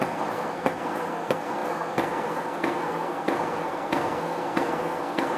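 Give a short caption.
Mechanical C-frame power press stamping razor blade tape from steel strip.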